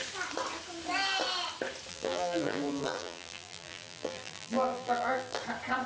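Chopped garlic frying in oil in a metal wok, sizzling steadily while a metal spatula stirs it, with sharp clicks and scrapes of the spatula against the pan. Voices come in briefly in the background a few times.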